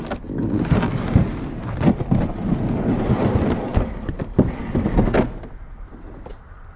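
Canoe hull scraping and knocking against river shelf ice as the paddler climbs out onto the ice, with rough grinding and thumps for about six seconds, then only scattered clicks and light knocks.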